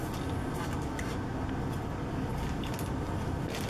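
A clear plastic bag being handled, with a soft crinkle and a few faint light clicks as plastic model sprues are moved inside it.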